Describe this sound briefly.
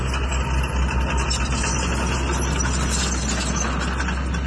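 Heavy diesel earthmoving machinery running steadily, with scattered metallic clanks and squeaks over the engine's low hum.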